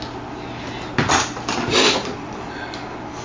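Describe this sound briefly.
A cardboard box being cut open and handled.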